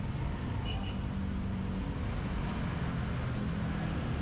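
Motorcycle engine running at low speed, a steady low hum over street traffic noise.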